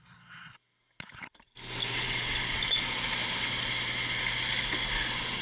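Steady drone of a sportfishing boat's engine with a rush of wind and water. It starts about one and a half seconds in after a few faint clicks and cuts off abruptly near the end.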